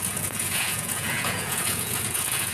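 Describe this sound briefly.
Egg sizzling in oil on a flat iron griddle pan.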